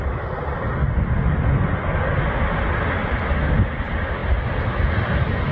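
Twin jet engines of an Airbus A330-300P2F freighter at takeoff power as it rotates and lifts off: a steady, loud rumble that grows slightly louder.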